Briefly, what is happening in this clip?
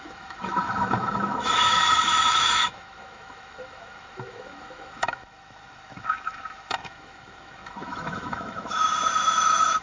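A scuba diver breathing through a regulator, heard underwater.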